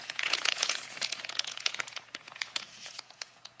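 A clear plastic bag of toy bricks and printed tiles being handled, its thin plastic crinkling in quick irregular crackles that thin out over the last couple of seconds.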